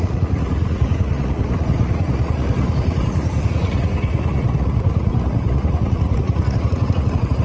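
Royal Enfield Classic 350 motorcycle under way, its single-cylinder engine running steadily beneath a loud, low, fluttering rumble.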